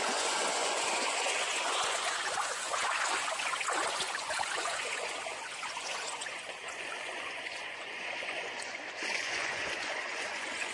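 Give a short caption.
Ocean surf washing against a rocky shore.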